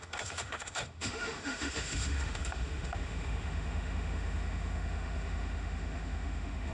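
A few clicks from the key and ignition, then the 2012 Chevy Avalanche's 5.3-litre V8 cranks and starts about a second in and settles into a steady idle.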